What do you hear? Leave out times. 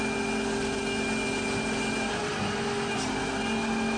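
Volvo excavator's diesel engine running steadily with a constant pump whine.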